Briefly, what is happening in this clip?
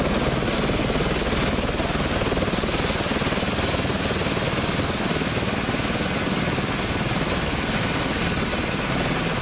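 Helicopter running at close range on the ground, its rotor turning: a loud, steady rotor and engine noise with a thin high whine.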